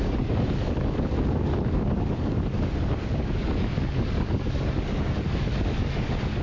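Heavy wind buffeting the microphone on a speedboat running fast over open sea, mixed with the rush of the spray thrown up by the hull. It is a loud, even rumble and hiss.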